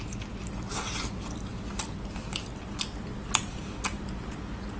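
A person chewing a mouthful of pizza, with soft, irregular crunches and mouth clicks.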